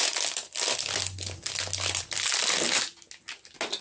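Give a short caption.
Crinkly packaging being handled and unwrapped by hand.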